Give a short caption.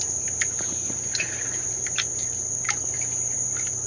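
Steady high-pitched drone of insects, with scattered small clicks and light splashes of water as hands work in a shallow rock pool.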